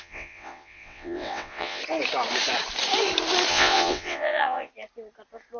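Indistinct voices talking over a crackling wood campfire, with a rush of noise for a couple of seconds in the middle.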